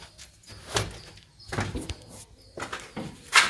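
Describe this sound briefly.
Footsteps going down a narrow concrete spiral staircase.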